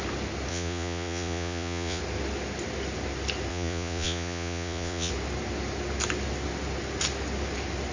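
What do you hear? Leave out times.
Close-up eating sounds of someone eating by hand: chewing with scattered sharp mouth clicks at irregular intervals, over a steady low hum.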